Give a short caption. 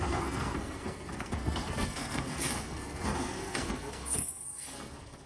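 Peterbilt 520 diesel garbage truck with a McNeilus ZR automated side-loader body at work: the engine running under many clanks and bangs, with air brake hisses.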